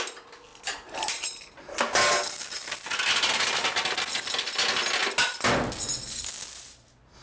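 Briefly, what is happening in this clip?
Heavy steel lifting chain clinking and rattling as it is unwrapped from an air compressor and dropped in a pile on a concrete floor.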